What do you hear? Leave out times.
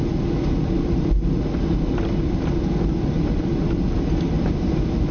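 Cabin noise of a Boeing 737-800 moving slowly on the runway.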